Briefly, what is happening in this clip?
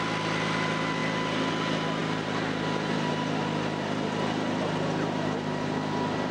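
Military vehicles driving slowly past in a street parade, their engines running, with crowd chatter.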